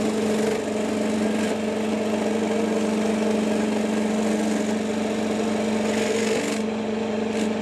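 Belt-driven arrowroot grinding machine running steadily with a constant motor hum while it grinds the rhizomes to pulp, with a brief rise in grinding hiss about six seconds in.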